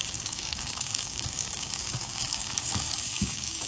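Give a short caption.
Cashews and raisins frying in ghee in a clay pot.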